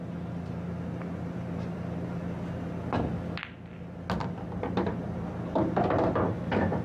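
Pool balls rolling and knocking on a pool table. There are a few sharp clacks about two and a half to four and a half seconds in, then a quick cluster of knocks around five and a half to six and a half seconds in.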